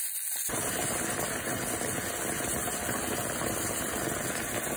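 Beef stock boiling hard in a hot enamelled cast-iron Dutch oven around a seared roast and potatoes: a steady, dense bubbling. The roast's fat is still sizzling before an abrupt change a moment in.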